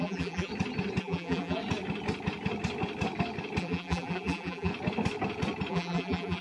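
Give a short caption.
Stationary engine with a large flywheel running steadily.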